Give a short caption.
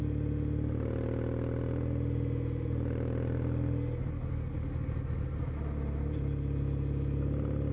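Kawasaki W650's air-cooled parallel-twin engine running through a POSH W1 full aftermarket exhaust while riding.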